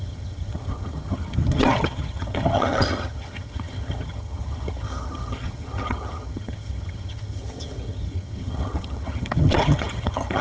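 Two tennis serves about eight seconds apart, each a sharp crack of racket strings striking the ball, hit as hybrid slice serves. Each strike is followed by a short spell of movement on the hard court.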